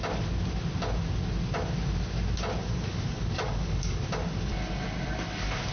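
Wood fire crackling in a stove: sharp pops about every second over a low steady rumble.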